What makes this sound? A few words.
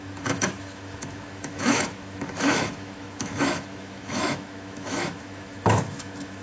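file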